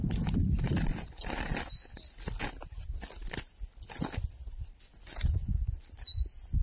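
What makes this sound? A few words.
wind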